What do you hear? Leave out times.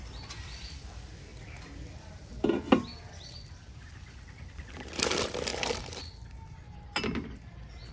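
Cooking in a large aluminium pot of soup: a metal ladle stirring and clinking against the pot, with liquid splashing and sloshing.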